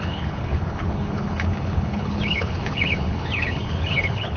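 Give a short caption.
Small birds chirping in short, quick repeated phrases throughout, over a steady background noise of light rain falling during a sunshower.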